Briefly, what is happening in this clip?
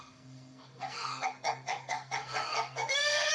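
Chicken clucking in quick runs, each run ending in a louder drawn-out call.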